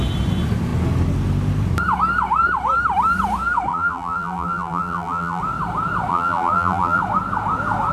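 A siren yelping, its pitch sweeping rapidly up and down about three times a second, starting a little over a second in and stopping just before the end. Before it, the steady rumble of the car's engine and road noise.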